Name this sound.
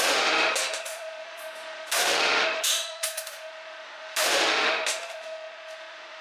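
rifle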